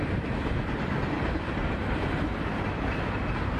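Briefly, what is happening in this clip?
Freight train rolling past close by: a steady, loud rumble of rail cars.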